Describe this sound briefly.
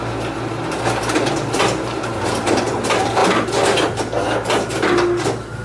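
Toshiba e-Studio multifunction color copier running a copy job from its document feeder into the stapling finisher: a steady machine hum.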